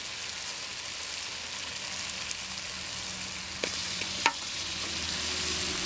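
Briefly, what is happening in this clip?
Dried fish frying with onions and tomatoes in a metal pot over a wood fire, sizzling steadily, with a steel ladle scraping and clicking against the pot as the mixture is stirred.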